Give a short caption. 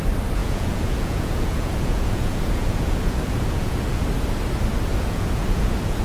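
Steady brown noise: an even, deep rushing hiss, strongest in the low end and thinning toward the highs, unchanging throughout.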